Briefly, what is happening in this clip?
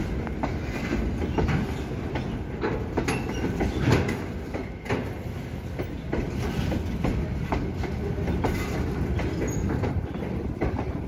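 Freight train wagons loaded with shipping containers rolling past close by: a steady rumble of steel wheels on rail, broken by many short clacks as the wheels cross rail joints.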